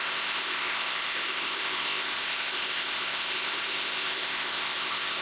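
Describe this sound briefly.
Barbecue-marinated chicken breast fillets sizzling steadily on the hot griddle plate of a smokeless table grill.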